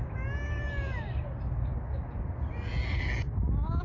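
Chickens calling: a long call that rises and falls in pitch in the first second, a harsh squawk about three seconds in, then short rising calls near the end.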